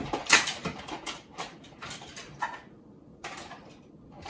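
Kitchen utensils clattering and clinking while someone rummages for a utensil to stir with: a string of light clicks and knocks, the loudest about half a second in.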